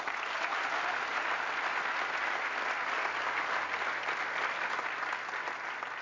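Audience applauding: many hands clapping together, starting at once, holding steady and dying away near the end.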